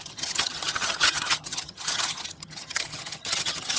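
Parcel packaging being unwrapped by hand: irregular crinkling and rustling with many small crackles.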